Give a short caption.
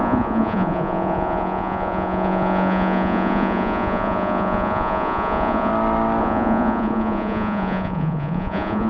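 Peugeot 106 1.3's four-cylinder petrol engine pulling hard under full throttle on a rally stage, heard from inside the cabin, its pitch climbing slowly through the gears.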